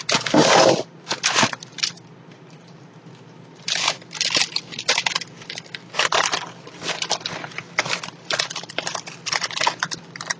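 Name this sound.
plastic bag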